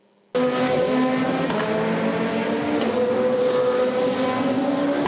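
Touring race car engine running hard at high revs, starting abruptly about half a second in, over a hiss of tyre spray on the wet track. Its pitch shifts briefly near the end, like a gear change.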